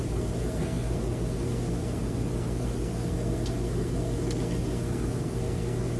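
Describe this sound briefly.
Steady low electrical hum over faint background noise, with a few faint small ticks.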